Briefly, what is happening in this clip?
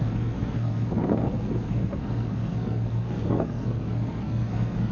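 A ferry's engines droning steadily at cruising speed, a constant low hum, with wind buffeting the microphone and the rush of the wake behind.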